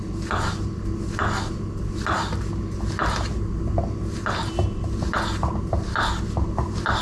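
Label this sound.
knife chopping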